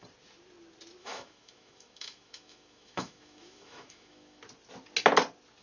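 Scattered small clicks and taps of needle-nose pliers and a soldering iron being handled against a thin wire and a quadcopter frame plate on a cutting mat, as the wire is held to a solder pad. A louder short burst of clatter or rustle comes near the end.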